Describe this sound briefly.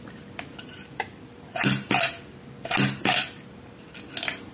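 Hard plastic clicks of a small plastic magic coin box as its sliding drawer is pushed and pulled with a coin inside. Lighter clicks come and go.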